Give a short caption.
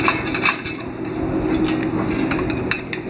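Scattered light metallic clinks and rattles from the hoist chains and steel parts as a large steam-engine piston is worked down into its cylinder. They come over a steady low hum.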